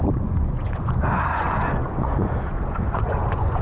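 Choppy surf sloshing and splashing right at a camera just above the water, with wind buffeting the microphone; a hooked speckled trout splashes at the surface as it is brought to hand near the end.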